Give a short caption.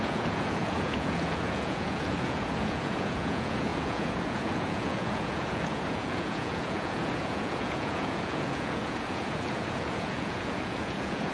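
Rain falling steadily: an even, unbroken hiss with no single drops or other events standing out.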